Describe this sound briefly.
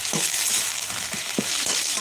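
Fenugreek leaves sizzling in a metal wok over a charcoal fire while a perforated metal slotted spoon stirs them, scraping and clicking against the pan in repeated bursts.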